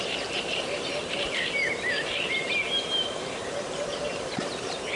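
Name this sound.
catfish kwok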